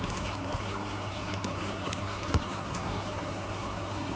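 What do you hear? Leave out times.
Pet water fountain trickling over a steady low pump hum, with four short sharp ticks spread through it, the first the loudest.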